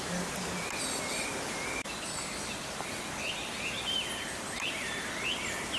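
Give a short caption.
Steady outdoor background noise with scattered small bird chirps and a few sharp clicks or knocks.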